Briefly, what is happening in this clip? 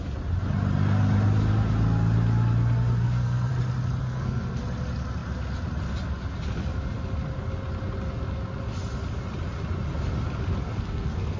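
Leyland diesel engine of a Bristol RE single-decker bus under way, heard from inside the saloon.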